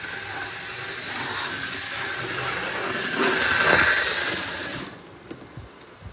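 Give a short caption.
Bachmann Thomas the Tank Engine model locomotive running round the track: the steady whir of its small motor and wheels on the rails.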